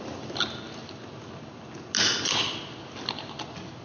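Laptop keys being pressed: a faint click, then two sharp clicks about half a second apart near the middle and a few light ticks after, over quiet room tone.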